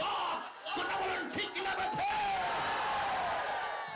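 A crowd of men shouting together, loud, with long drawn-out voices in the second half.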